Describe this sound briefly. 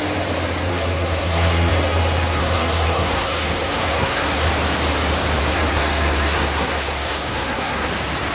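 Diesel passenger train running past close by.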